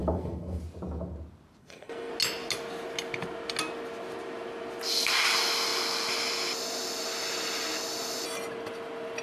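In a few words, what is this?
welding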